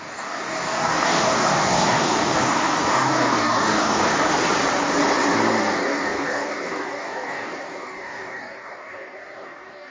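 London Midland Class 350 Desiro electric multiple unit passing at speed: its wheels and motors grow louder as it approaches, stay at full level for a few seconds as it goes by, then fade steadily as it pulls away.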